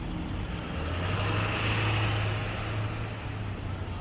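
A road vehicle driving past: a low engine hum and tyre hiss swell to a peak about two seconds in, then fade away.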